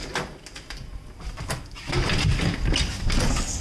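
A door being opened and stepped through onto a wooden deck: clicks and knocks of the door and footsteps, heavier from about halfway in, with two short high squeaks near the end.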